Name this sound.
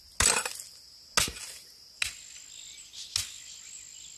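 chopping tool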